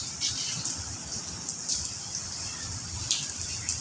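Heavy rain falling on a flat concrete surface: a steady hiss with a few sharper splashes and drips standing out from it.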